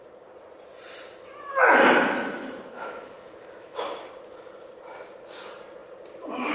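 A man's heavy, forceful exhales while lifting dumbbells: a loud one about two seconds in and another near the end, with a short sharp knock about four seconds in.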